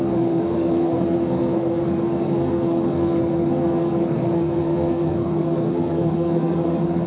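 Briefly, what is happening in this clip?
Cockpit noise of an MU-2 Marquise with one Garrett turboprop engine running at a steady whine while the left engine starts.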